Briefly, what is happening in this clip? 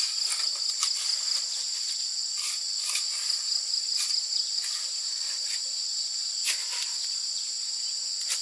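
A steady, high-pitched chorus of insects calling, under frequent short scrapes and taps of a steel trowel working mortar and setting concrete blocks.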